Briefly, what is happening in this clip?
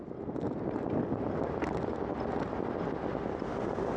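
Wind buffeting the microphone of a camera on a moving bicycle, over steady road and tyre noise that swells and eases, with a couple of sharp clicks.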